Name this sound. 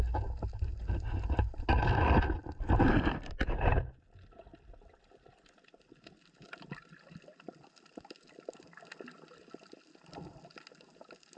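water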